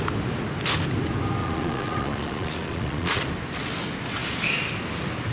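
Handling noises from a foil-sealed ration tin and camp gear: a few sharp clicks and knocks, the loudest about three seconds in. Underneath is a steady low background of wind and river water.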